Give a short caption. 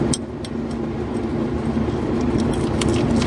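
A hand wrench clicking and clinking on metal as the air compressor's mounting bolts are snugged up, with short scattered clicks over a steady mechanical hum.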